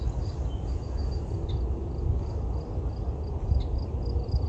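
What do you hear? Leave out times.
Natural outdoor ambience.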